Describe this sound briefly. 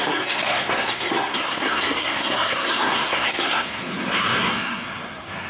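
Water running.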